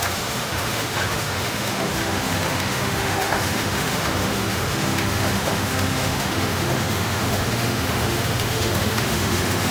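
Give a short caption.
Steady rain falling on a street and its roofs.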